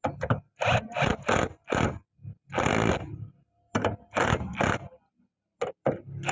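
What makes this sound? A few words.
impact driver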